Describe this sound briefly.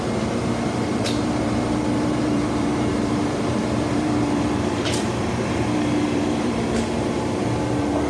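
Amtrak Amfleet passenger cars rolling slowly past at close range: a steady hum from the cars' air-conditioning and equipment, with a few single sharp clicks of wheels over the rail.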